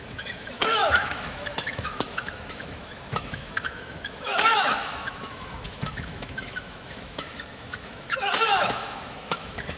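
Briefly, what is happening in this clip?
Badminton rallies: rackets striking a shuttlecock in sharp, irregular clicks, with half a dozen short squeaks of shoes twisting on the hall floor.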